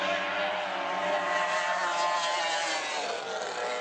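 Racing outboard engines running flat out, a steady high whine whose pitch sags slightly about three seconds in.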